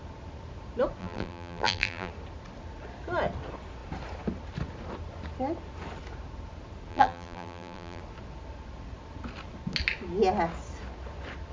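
A few short, quiet vocal sounds from a woman's voice, scattered with pauses of a second or more between them, with a faint steady tone underneath.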